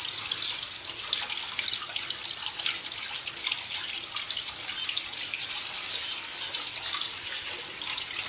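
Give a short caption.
Water from a small homemade stone waterfall trickling over rocks and splashing into a shallow pool: a steady, hissy splashing with many small drips.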